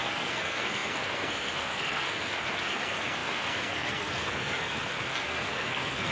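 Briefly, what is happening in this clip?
Heavy rain falling steadily, streaming off the eaves of a clay-tile and corrugated-metal roof and splashing onto the ground below.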